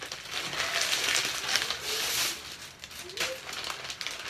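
Plastic sack of hydrated lime crinkling and rustling as it is handled and tipped over a bucket to pour the powder out, loudest in the first two and a half seconds, then quieter.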